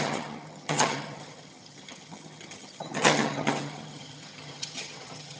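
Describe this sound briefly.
Three heavy knocks.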